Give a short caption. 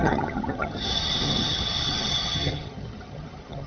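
Scuba diver breathing through a regulator underwater.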